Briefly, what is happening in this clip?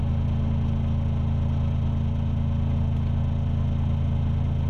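Bobcat 443 skid-steer loader's diesel engine running hard, heard from inside the cab as the loader drives.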